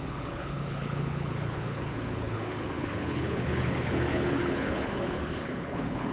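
A motor vehicle engine running, a low hum whose pitch shifts a little and which grows somewhat louder partway through.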